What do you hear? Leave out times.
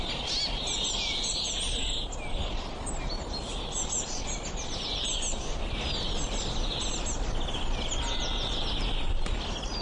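Forest ambience of many small birds chirping and singing over a steady low rumble.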